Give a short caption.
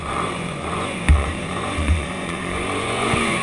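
Honda three-wheeler ATV engine revving up and down as it is ridden and throttled into wheelies, its pitch rising and falling several times.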